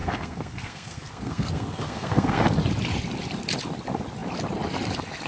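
Wind rumbling and buffeting on the microphone aboard a small outrigger fishing boat at sea, over the wash of the water. It is an uneven, gusting noise with no steady engine note.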